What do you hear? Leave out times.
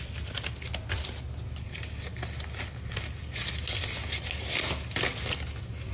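Paper banknotes being counted by hand: an irregular, continuous run of crisp flicks and crinkles as bills are thumbed off a thick stack.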